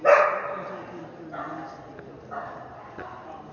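A dog barking loudly once, about a third of a second in, the bark echoing in a large indoor arena, followed by two quieter calls.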